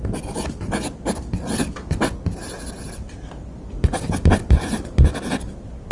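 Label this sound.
ballpoint pen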